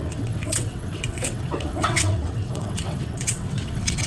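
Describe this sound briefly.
Hard-boiled egg being peeled by hand.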